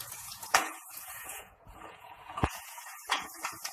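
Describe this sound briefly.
Metal spatula stirring chopped onion and tomato in oil in a metal kadhai, its edge scraping and tapping against the pan in irregular clicks, over a faint sizzle of the frying.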